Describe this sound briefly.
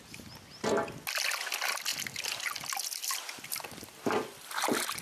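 Water splashing and trickling in irregular strokes.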